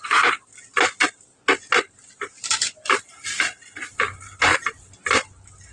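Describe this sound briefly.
A hand lightly tossing finely chopped spinach leaves on a plate.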